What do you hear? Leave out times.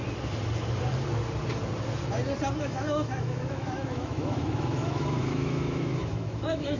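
A motor, most like an idling vehicle engine, running with a steady low hum, with people talking in the background.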